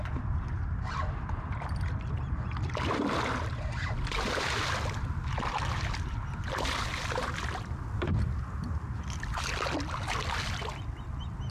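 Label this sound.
water splash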